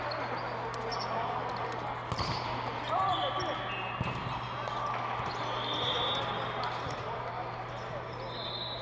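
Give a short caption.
Indoor volleyball play in a large, echoing hall: scattered ball hits and bounces, short high shoe squeaks on the court, and players' voices calling, over a steady low hum.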